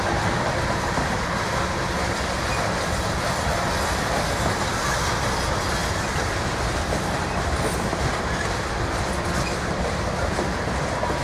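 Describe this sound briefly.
Freight train of covered hopper cars rolling past close by: a steady noise of steel wheels running on the rail, with scattered clicks.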